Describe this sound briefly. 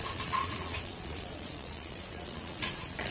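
Cumin and mustard seeds frying in a little hot oil in a wok, stirred with a wooden spatula: a faint sizzle with a few scattered small ticks and pops.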